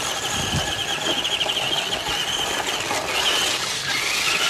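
Small electric RC truck driving over dirt, its motor giving a thin, wavering high whine that fades out about three seconds in and comes back briefly near the end.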